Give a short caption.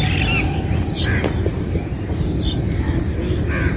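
Outdoor ambience of birds calling on and off over a steady low rumble.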